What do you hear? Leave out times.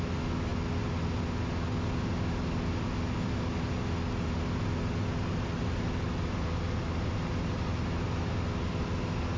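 Steady drone of a single-engine light aircraft's piston engine and propeller in cruise flight, heard inside the cockpit: an even, unchanging hum with several constant tones.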